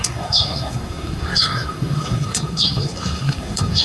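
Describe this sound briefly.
Small birds chirping over and over in short high notes, with scattered sharp little snaps of leaves being plucked off a bonsai by hand, over a faint low hum.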